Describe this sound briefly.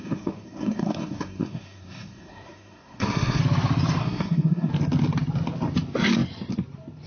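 Screwdriver and metal and plastic iron parts knocking, clicking and scraping on a workbench while an electric iron is screwed back together.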